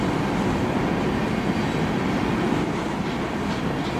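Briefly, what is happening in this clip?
Empty coal cars of a long freight train rolling past in a steady loud rumble of steel wheels on rail, with light clicking as the wheels cross rail joints.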